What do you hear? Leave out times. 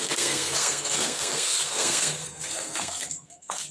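A large plastic sack rustling and crinkling in irregular bursts as it is handled, with a few light knocks.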